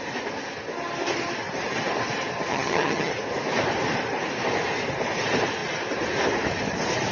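A double-decker passenger train passing close by: a steady rumble of coaches and wheels on the rails, with a repeated clatter.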